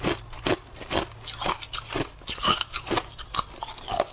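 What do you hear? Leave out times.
Hard clear ice cubes being bitten and crunched between the teeth, heard close up: a steady, continuous run of sharp crunches as the ice breaks up in the mouth.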